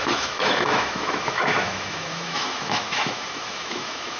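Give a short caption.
Small plastic toys being handled and set down on a hard table.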